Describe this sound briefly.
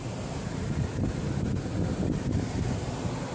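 Irregular rumbling and rustling handling noise on a handheld microphone, like wind on the mic, with no steady tone.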